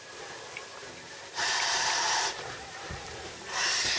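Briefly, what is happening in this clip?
Person blowing into an Intex air bed's valve by mouth.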